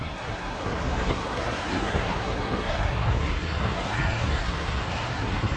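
Fast-flowing whitewater of the Ganges rushing steadily around the raft, with wind buffeting the microphone.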